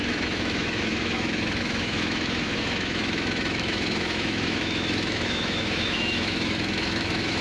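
A vehicle engine idling steadily under a constant haze of noise.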